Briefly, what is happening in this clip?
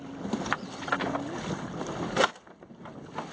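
Wind and water noise from a small sailing dinghy under way, with wind buffeting the microphone.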